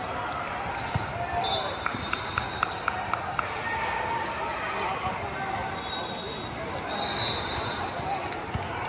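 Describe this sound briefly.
A basketball game in a large gym: a basketball bouncing on the hardwood court.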